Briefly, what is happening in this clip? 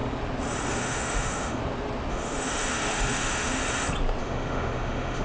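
Vaping on a Golden Greek Penelope rebuildable atomizer: a high-pitched hiss as it is drawn on, in three stretches.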